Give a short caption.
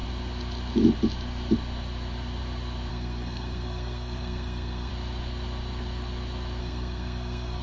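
Hard drive with corrupted firmware powering up.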